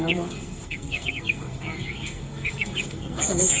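Young, half-grown chickens peeping with many short, falling high chirps, and with a few lower, drawn-out calls at the start and again near the end. A thin, high, steady tone starts near the end.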